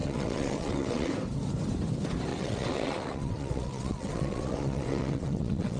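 Wind rushing over the microphone and skis scraping across packed snow during a downhill run, the hiss swelling and easing with each turn.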